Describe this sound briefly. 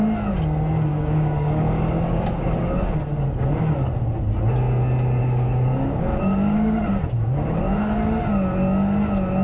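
Toyota Corolla R3 rally car's engine heard from inside the cabin, held high at speed with revs repeatedly dropping and climbing again as the driver lifts and shifts. Steady tyre and road noise from the loose dirt surface runs underneath.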